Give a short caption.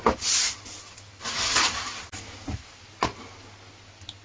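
Wooden blocks and a corded drill being handled and set on a wooden workbench: scattered knocks and clicks.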